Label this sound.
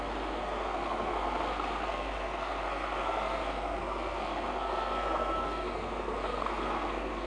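train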